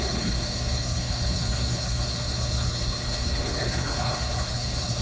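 Steady electrical buzzing hum filling a large empty indoor arena.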